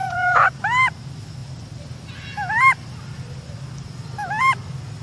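Infant long-tailed macaque crying: four short, high, arching calls, two close together near the start, one about two and a half seconds in and one near the end.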